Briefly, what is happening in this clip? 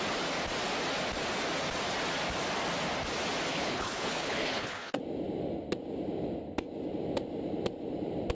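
Gunfire, as in a ballistic test of an armored car.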